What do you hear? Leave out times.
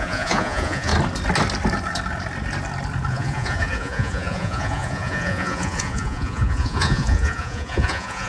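A boat's engine idling under a steady rush of wind and water.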